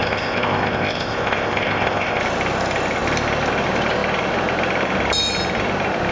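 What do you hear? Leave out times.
Wood lathe running while a long hooked turning tool cuts into the inside of a spinning wooden block: a steady scraping cut over the machine's hum, with a couple of sharper scrapes.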